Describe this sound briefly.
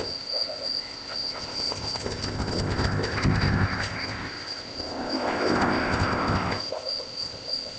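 Crickets chirp steadily in a high, evenly pulsing tone.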